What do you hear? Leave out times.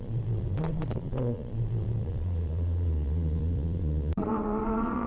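Inline-four sport motorcycle engine accelerating hard through the gears.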